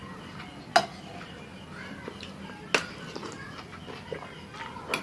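Metal spoon clinking against a ceramic soup bowl, three sharp clinks, the first two the loudest, with soft slurping and chewing of meatball-soup noodles and broth between them.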